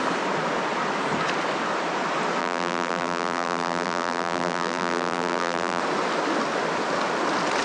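Steady rushing of a river's current flowing over rocky pocket water. Near the end, a hooked fish splashes at the surface.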